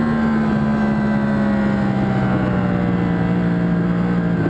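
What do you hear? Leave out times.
Yamaha R1 inline-four engine heard onboard at racing speed. It revs up hard through the gears with quick upshifts that each cut the pitch briefly.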